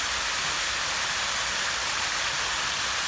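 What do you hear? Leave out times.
Steady rushing of water at a penguin pool.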